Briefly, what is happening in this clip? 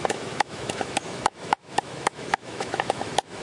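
Wooden pestle pounding food in a wooden mortar.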